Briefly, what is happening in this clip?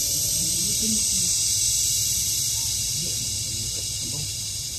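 Cicada calling.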